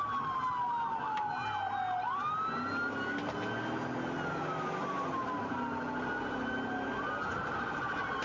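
Police sirens wailing in slow falling and rising sweeps, several overlapping, over steady road and engine noise heard from inside a pursuing patrol car.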